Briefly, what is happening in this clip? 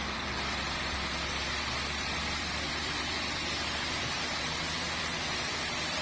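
Large sawmill band saw running and cutting through a trembesi log as the carriage feeds it past the blade: a steady loud mix of low motor hum and sawing noise.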